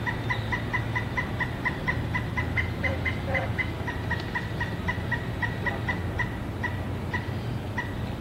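Pileated woodpecker giving its long call: a series of short, even notes, about three a second, spaced wider near the end and stopping about seven and a half seconds in. A steady low rumble lies underneath.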